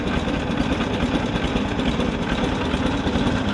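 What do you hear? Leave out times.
A 1948 Indian Chief's side-valve V-twin engine, freshly revived after 40 years laid up, running.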